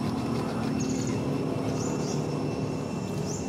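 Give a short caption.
Outdoor natural ambience: a steady thin high insect tone.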